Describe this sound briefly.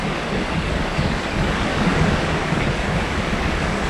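Baltic Sea surf washing onto a sandy shore in a steady rush, with wind rumbling on the microphone.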